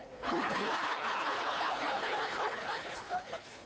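Audience laughing loudly in a burst that begins about half a second in and slowly dies away toward the end.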